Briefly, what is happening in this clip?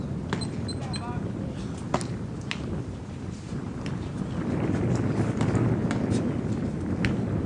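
Baseball field sound during play.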